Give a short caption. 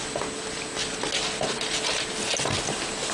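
Two dogs play-wrestling on a wooden floor: scattered scratching and tapping of claws and paws with a couple of soft body thumps.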